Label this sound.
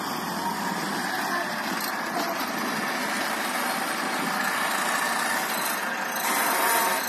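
wheel loader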